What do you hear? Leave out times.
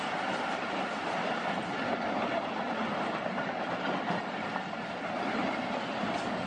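Pakistan Railways passenger coaches rolling slowly past close by, their wheels clattering steadily over the rail joints.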